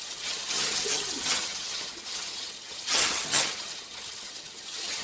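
Plastic packaging being handled, rustling and crinkling in a few short bursts, the strongest about one and a half seconds in and around three seconds in.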